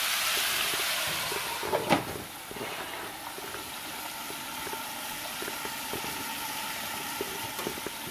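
Chicken of the woods mushroom pieces and red onion sizzling in olive oil in a sauté pan, a steady hiss that is louder at first. About two seconds in, a single clink as the glass lid is set on the pan, after which the sizzle goes on quieter and steady with faint pops.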